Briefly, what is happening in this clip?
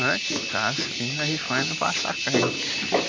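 Indistinct voices talking in snatches over a quiet outdoor background, with a faint steady high-pitched tone underneath.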